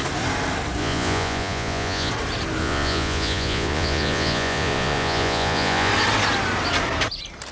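Car engine pulling away and accelerating, its pitch rising and falling as it gathers speed. About seven seconds in it cuts off abruptly, leaving faint bird chirps.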